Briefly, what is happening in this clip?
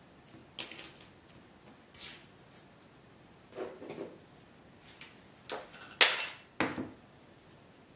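Light clicks and metallic clinks as steel sewing needles and small tools are handled and set down on a cutting mat.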